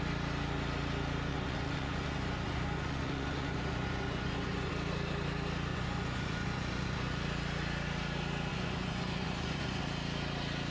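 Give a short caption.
Engine of a repowered Scotts by John Deere lawn tractor running steadily while the tractor drives along in fifth gear, its pitch and loudness holding even.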